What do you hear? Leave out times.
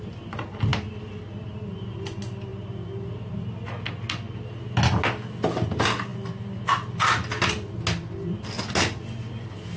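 Metal parts of an old wall clock clinking and clicking against a screwdriver as they are handled and worked on. There are a few separate clicks.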